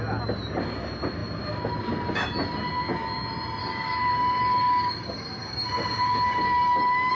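Freight train hopper cars rolling slowly past with clacks of wheels over rail joints. About one and a half seconds in, a steady high-pitched squeal from the steel wheels sets in and holds.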